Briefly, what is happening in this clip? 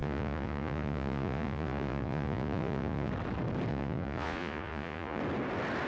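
Loud, steady rush of freefall wind over the microphone of a camera worn by a wingsuit flyer, swelling now and then as the airflow shifts.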